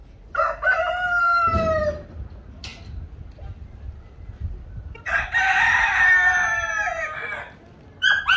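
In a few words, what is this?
rooster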